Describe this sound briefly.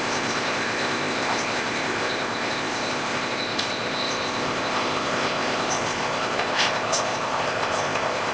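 Train sounds around a 1904 ALCO 2-8-0 steam locomotive: a steady low mechanical hum.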